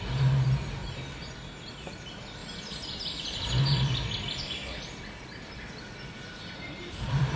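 Recorded birdsong on a dance backing track, with a deep swelling tone that rises and fades three times, about every three and a half seconds.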